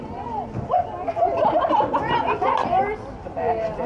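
Softball bat hitting the ball with a sharp crack about a second in, followed by high-pitched shouting and cheering from players and spectators as the ball is put in play.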